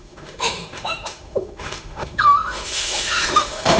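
Children's stifled giggles and squeaks, quiet and broken up, with a short high squeal about two and a half seconds in and a sharp click near the end.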